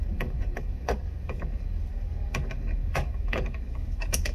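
Irregular light clicks as a small screwdriver turns and seats the last screw on a laptop's hinge, about a dozen clicks at uneven spacing, over a low steady hum.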